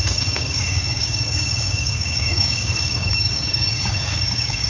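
Insects trilling steadily at a few fixed high pitches, over a steady low rumble, with a few faint clicks.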